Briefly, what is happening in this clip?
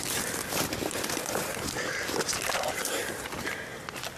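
Camouflage clothing brushing and dry grass stalks crackling and rustling as hunters crawl through a field, a dense run of short scratchy clicks.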